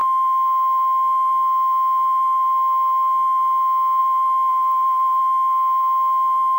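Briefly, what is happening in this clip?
Videotape line-up tone: a single steady test tone that runs unbroken under the colour bars, at one constant loudness.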